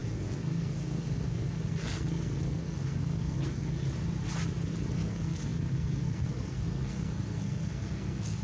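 A steady low rumble of background noise, with two brief swishes about two and four seconds in.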